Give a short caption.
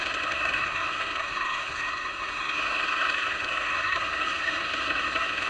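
Small fishing boat's motor running steadily at trolling speed. A few steady high tones sit over an even rushing noise.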